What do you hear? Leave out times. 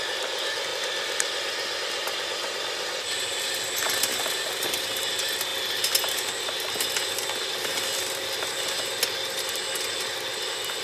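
Steady whine of the electric drive motors and hydraulic pump of radio-controlled model construction machines, a CAT D25 model dump truck and a model soil screener with conveyor, with scattered clicks and rattles of soil and stones.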